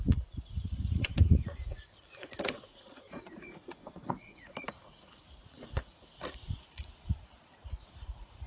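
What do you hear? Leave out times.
Keys jingling and clicking as a key on a key fob is worked in the scooter's glove-compartment lock and ignition, with scattered sharp clicks.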